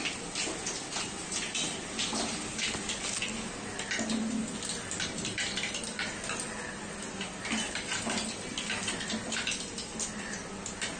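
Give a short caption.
Hot oil sizzling in a kadai as batter-fried chicken 65 pieces are lifted out with a slotted spoon, with many small sharp crackles and pops scattered throughout.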